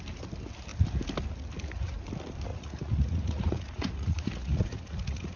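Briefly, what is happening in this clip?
Stroller being pushed along a concrete sidewalk: wheels rolling with low, uneven rumbling, a scattering of sharp clicks and the pusher's footsteps.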